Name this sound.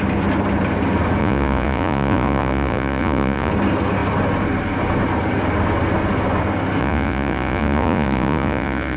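metal lathe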